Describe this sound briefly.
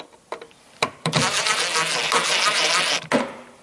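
Cordless impact driver driving a screw into a wall fitting.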